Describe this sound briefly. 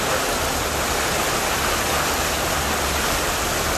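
Steady rushing and churning of floodwater as a car drives through a flooded street, with a low rumble underneath.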